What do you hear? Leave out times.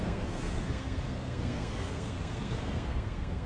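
Steady wind buffeting the microphone of a moving rider, over a low rumble of wheels rolling on a concrete path.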